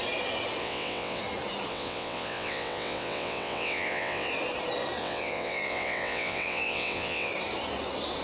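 Nature ambience of several birds calling in short gliding phrases over a steady background hiss, with fast high trills about halfway through and again near the end.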